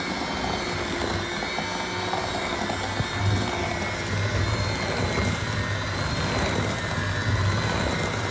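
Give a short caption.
Electric hand mixer running steadily, its beaters working thick cookie dough that has just had its flour added. The motor whine wavers a little.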